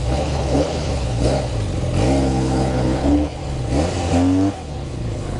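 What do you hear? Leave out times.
Benelli sport motorcycle's engine blipped through several throttle revs while rolling slowly, its pitch rising and falling each time.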